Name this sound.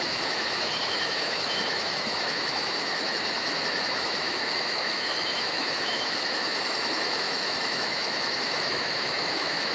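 insects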